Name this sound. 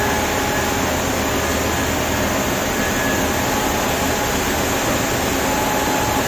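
mining machinery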